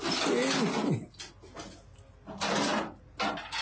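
A short voice exclamation, then bursts of rustling and scuffing as people move about.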